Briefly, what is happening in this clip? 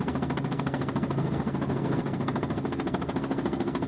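Robinson R44 Raven II helicopter in flight, heard from inside the cabin: the steady drone of its piston engine under the rapid, even beat of the rotor blades.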